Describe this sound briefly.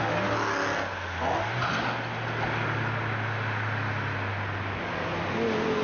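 A race car's engine running hard on a circuit, its pitch holding and rising as it accelerates.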